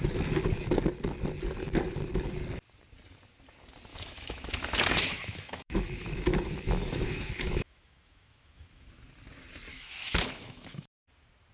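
Santa Cruz Bronson mountain bike ridden fast down a dirt forest trail, heard from a camera on the bike: tyres rumbling over the ground with wind on the microphone and frame rattle. It breaks off twice into quieter stretches where a rider rushes past, about four and a half and about ten seconds in.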